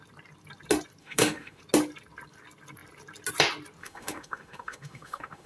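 A metal spoon stirring pork sinigang broth in a metal pot, clinking sharply against the pot four times among smaller taps, with the liquid sloshing.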